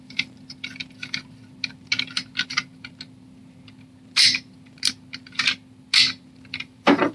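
Lego bricks of a hand-held prototype expansion joint clicking and rattling lightly as its sliding sections are worked in and out: many small irregular clicks, with a few louder ones in the second half.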